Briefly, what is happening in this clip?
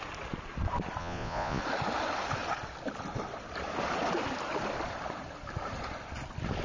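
Small waves washing and lapping on a shallow beach in a steady wash of water noise, with a few short low thumps over it.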